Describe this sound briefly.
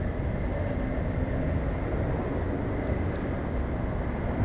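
Riding noise from a bicycle on wet paving: steady low rumble of wind on the microphone and tyres on the wet surface.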